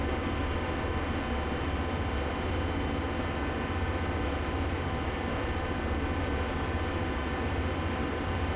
Sound effects > Other mechanisms, engines, machines
Ferryboat engine and exhaust system at cruise speed. Recorded between Calapan city and Batangas city (Philippines), in August 2025, with a Zoom H5studio (built-in XY microphones).